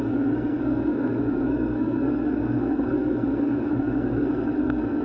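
Steady, unchanging in-flight noise on a Boeing 737 flight deck: a deep rush of airflow and engine noise.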